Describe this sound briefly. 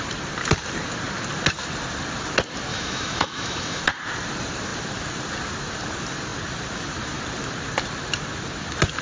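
Heavy cleaver chopping through crocodile tail onto a wooden chopping board.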